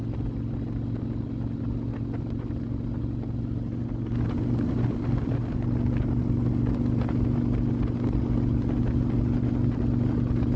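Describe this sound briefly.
Harley-Davidson touring motorcycle's V-twin engine running steadily at cruising speed, with wind and road noise.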